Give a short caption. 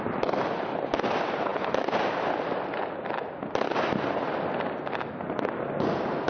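Fireworks going off without pause.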